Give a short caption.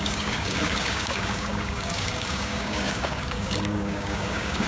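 Small waves lapping steadily at a lakeshore, with a handful of brief louder splashes.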